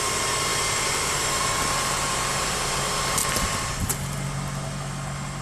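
An engine idling steadily with a low hum, and a few light knocks a little more than halfway through.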